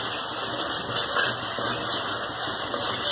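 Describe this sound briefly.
Tomato, ginger-garlic and onion masala paste sizzling steadily in hot oil in a kadhai, with a steel spatula scraping and knocking against the pan now and then as it is stirred.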